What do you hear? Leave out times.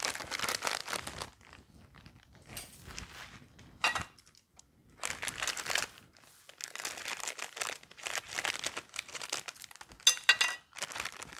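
Plastic instant-noodle packet and seasoning sachets crinkling and being torn open, in irregular bursts with a few sharp clicks.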